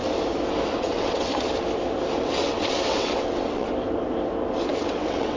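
Steady hum and hiss inside a car cabin, with a few light clicks and a soft rustle about halfway through.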